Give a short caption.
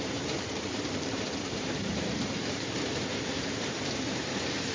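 Steady heavy rain falling, an even hiss, with a few sharp taps.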